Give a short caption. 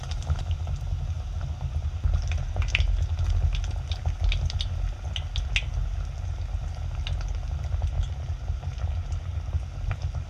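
Breaded cheese pork cutlets deep-frying in hot oil in a stainless steel pot: a steady sizzle with many small crackles and pops, over a low steady hum.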